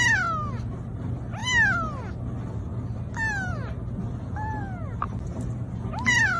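A young kitten meowing five times in high-pitched calls that each rise and then fall. The sound cuts off suddenly near the end.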